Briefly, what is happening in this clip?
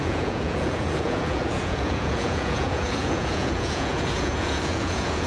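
Freight train cars rolling past, a steady rumble and clatter of steel wheels on rail.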